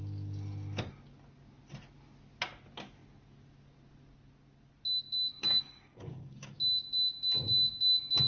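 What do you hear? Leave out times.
AEG 64740VFL washing machine.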